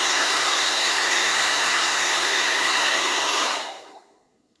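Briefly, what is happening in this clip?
Handheld hair dryer running on high, blowing warm air into the perforated rear vents of a flat-screen TV: a steady rush of air with a steady motor whine.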